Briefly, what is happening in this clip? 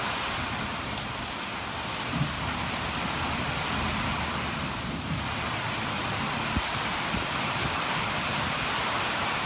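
Heavy rain pouring down steadily, with wind buffeting the microphone.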